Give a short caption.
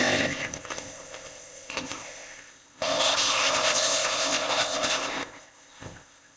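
Benchtop milling machine running.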